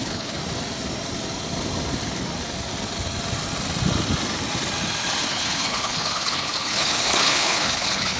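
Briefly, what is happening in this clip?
Motorcycle engine running steadily as it rides along at low speed, with wind and road noise.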